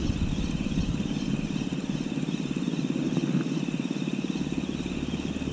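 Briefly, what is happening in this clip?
Shimano Stradic 1000 HG spinning reel being cranked on a steady retrieve: an even, fast whirring from the gears that keeps up throughout.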